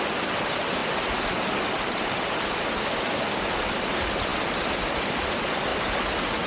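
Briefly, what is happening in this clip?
Small woodland stream cascading over rocks: a steady rush of water.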